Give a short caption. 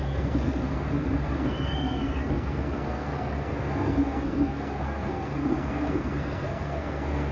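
Diesel engines of two IMT 577 DV tractors running steadily at high load as they pull against each other, pouring black smoke, with crowd voices over them.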